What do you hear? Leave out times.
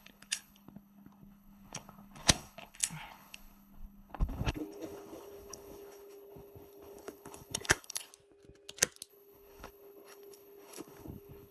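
Hand staple gun firing staples, sharp snaps at irregular intervals, often in quick pairs, as a new cover is fastened to a motorcycle seat.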